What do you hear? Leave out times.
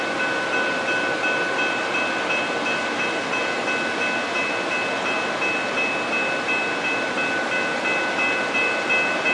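Railroad grade-crossing warning bells ringing steadily in a regular pulse over the low rumble of a standing passenger train.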